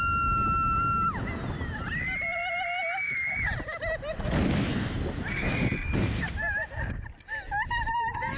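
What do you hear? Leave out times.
Two women screaming on a slingshot ride launch.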